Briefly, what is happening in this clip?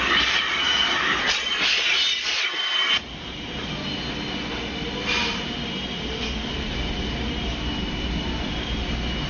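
Car-wash vacuum running through its hose nozzle, a rushing of air with a high steady whine, as the nozzle is worked over the car's seats.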